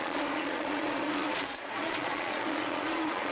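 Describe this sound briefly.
Earthmoving scraper's diesel engine running flat out at full throttle, a steady drone heard from inside the cab.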